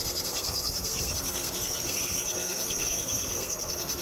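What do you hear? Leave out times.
Drill press running, its twist drill boring out a stripped head-stud hole in an air-cooled VW engine case to take a steel case-saver insert. The cutting gives a high-pitched whine over the steady motor hum.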